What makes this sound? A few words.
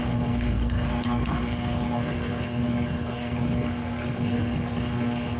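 room tone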